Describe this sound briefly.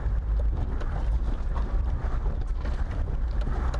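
Heard from inside the cabin, a vehicle drives slowly over a rough dirt track. The engine and tyres make a steady low rumble, with frequent knocks and rattles as the vehicle jolts over the bumps and ruts.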